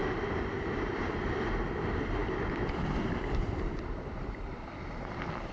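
Wind buffeting the microphone and sea water rushing and splashing around a kitesurfer's action camera as it skims over choppy waves. A few faint ticks come in the middle, and the rush eases slightly over the last couple of seconds.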